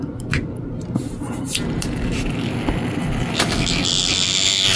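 A few small clicks as a square glass paint bottle is pushed into the holder of a handheld cordless paint shaker. About four seconds in the shaker's motor starts and it buzzes as it vibrates the bottle.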